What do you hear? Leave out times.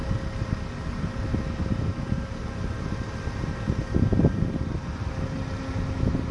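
Mobile crane's diesel engine and hydraulics running steadily with a constant whine as a 55-tonne wind turbine nacelle is hoisted, with wind buffeting the microphone in gusts.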